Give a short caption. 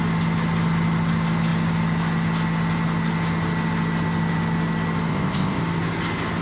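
15 ton/hour drum wood chipper running, its motors and drum giving a steady low hum. In two long stretches a harsher rushing noise joins in, starting and stopping abruptly, as wood fed on the chain-plate conveyor is shredded in the drum.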